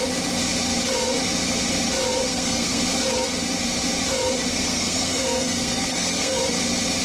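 Steady hiss of a Noga air mister blowing onto the cut while a Hercus PC200 CNC lathe turns 6061 aluminium. A lower tone in the machine noise swells briefly about once a second.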